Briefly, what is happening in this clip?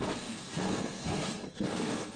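Paper cups being set down and shuffled on a cardboard box top: a string of sharp taps and clicks.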